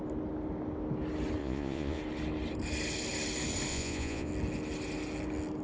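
A steady engine drone with a constant low hum, overlaid by a hissing rush that swells and fades several times, loudest about two and a half to four seconds in.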